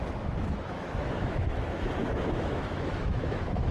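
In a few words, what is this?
ocean waves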